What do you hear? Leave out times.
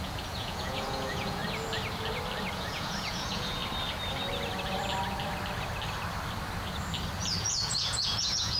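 A songbird singing three short, loud phrases of rapid high notes.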